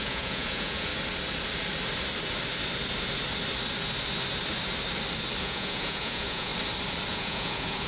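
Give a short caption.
Airbus A380's Engine Alliance turbofan engines running at taxi power as the airliner rolls past at close range: a steady jet roar with a thin high whine, slowly growing louder as it nears.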